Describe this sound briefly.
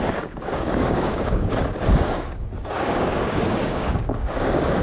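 Wind rushing over the microphone of a skier moving fast downhill, mixed with the hiss of skis on the snow.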